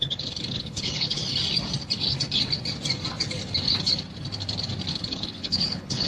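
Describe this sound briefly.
Edible-nest swiftlets twittering: a dense, unbroken stream of rapid high chirps.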